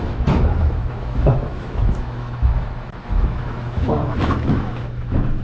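Footsteps climbing carpeted stairs: dull thuds at irregular spacing, roughly one a second, over a steady low hum.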